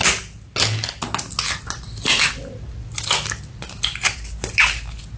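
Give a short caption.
Clear glitter slime squeezed out of a soft plastic heart-shaped container by hand: a run of irregular crackles and squelches as the plastic flexes and the slime pushes out.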